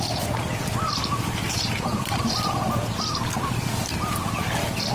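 Birds calling: a short note repeated about twice a second, with higher chirps about once a second. Two sharp clicks stand out, the louder one about two seconds in.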